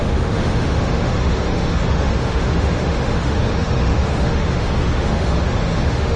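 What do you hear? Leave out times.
Flight deck noise of a Boeing 737-800 in flight: a loud, steady rush of airflow over the cockpit with a low rumble underneath, heard from inside the cockpit.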